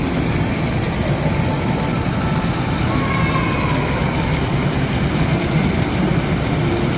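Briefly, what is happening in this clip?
Steady background noise of a large indoor atrium, with the low water jets of a small fountain splashing into their shallow basin; an even wash with no sudden sounds.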